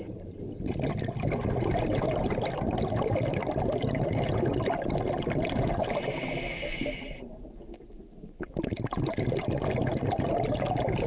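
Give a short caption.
Scuba diver breathing through a regulator, heard underwater: long bubbling exhalations alternating with short hissing inhalations, about five breaths.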